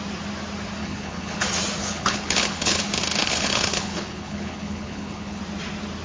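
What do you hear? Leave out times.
Gas-shielded (MIG) welder crackling in short runs as a patch plate is welded onto rust-eaten sheet metal.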